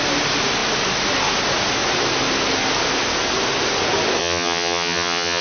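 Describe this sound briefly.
Steady rushing of water, an even unbroken roar like a waterfall, heard from a boat gliding through a dark ride grotto.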